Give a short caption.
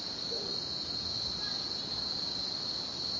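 Crickets chirring in a steady, unbroken high-pitched chorus, over a low background rumble.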